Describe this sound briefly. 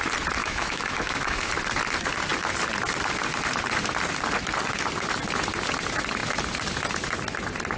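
Audience applauding, many hands clapping at once.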